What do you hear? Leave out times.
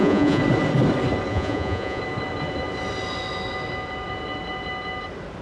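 A Dutch electric commuter train passing over the level crossing.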